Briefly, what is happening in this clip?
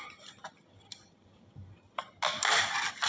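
Fingers handling a thin aluminum soda-can sheet and tape, crinkling and rustling in scattered short bursts with small clicks.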